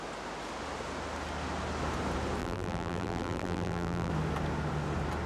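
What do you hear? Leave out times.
Eurasian tree sparrows chirping rapidly, many short calls overlapping.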